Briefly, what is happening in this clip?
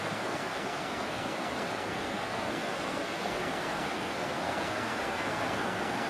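Rain-swollen creek in flood, its muddy water rushing past in a steady, even rush of noise.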